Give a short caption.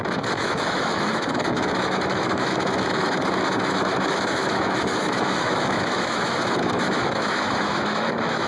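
Polaris RZR XP 900 side-by-side's parallel-twin engine running under load, its pitch rising and falling with the throttle. Heavy wind noise on the microphone covers much of it.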